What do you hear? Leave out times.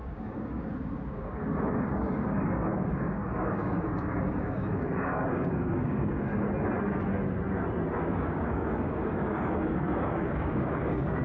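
Twin-engine jet airliner flying overhead.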